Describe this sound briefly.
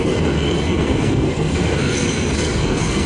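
R211A subway train heard from inside the car as it pulls out and runs through the tunnel.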